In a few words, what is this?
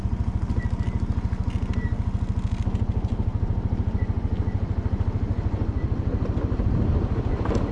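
vehicle engine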